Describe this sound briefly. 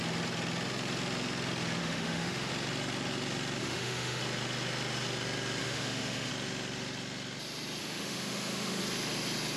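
Wood-Mizer LT15 portable band sawmill running steadily while sawing through a hard maple log.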